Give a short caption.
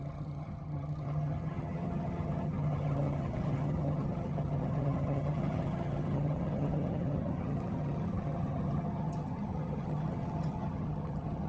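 Volvo B9TL double-decker bus running, heard from inside on the upper deck: the engine with its loud cooling fan, a hoover-like whine.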